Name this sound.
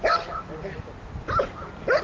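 dog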